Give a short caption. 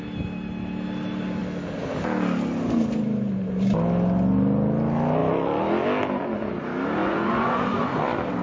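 Supercharged 6.2-litre V8 of a Ram 1500 TRX revving hard again and again, its pitch swinging up and down, as with wheelspin on loose dirt.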